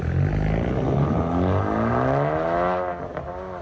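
10th-gen Honda Civic Si's turbocharged 1.5-litre four-cylinder, fitted with an aftermarket exhaust, accelerating away. The exhaust note rises steadily in pitch, drops briefly at a gear change about three seconds in, then climbs again.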